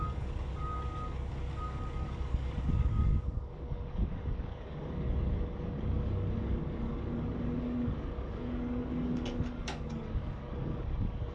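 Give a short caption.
Steady low rumble of an idling diesel engine.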